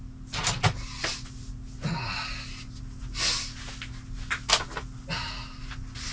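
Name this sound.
hand tools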